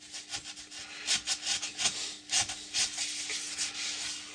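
Cotton rag rubbing over the metal compound slide of a Colchester lathe, wiping off oily grime in a run of quick, uneven strokes that are busiest in the middle.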